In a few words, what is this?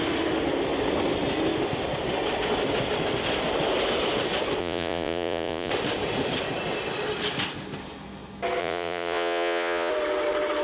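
steam locomotive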